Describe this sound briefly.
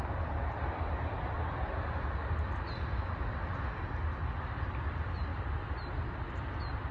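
Steady low outdoor rumble and hiss, with a few faint, short high chirps scattered through it.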